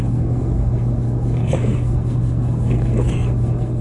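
Bengal cat purring steadily at close range.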